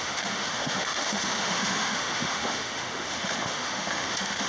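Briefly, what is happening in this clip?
Sea water rushing and splashing along the hull of a sailing yacht under way, a steady noisy rush with scattered sharp clicks and knocks throughout.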